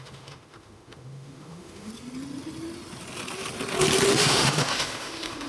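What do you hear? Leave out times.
Lego train running laps on plastic track, its electric motor whining and rising and falling in pitch.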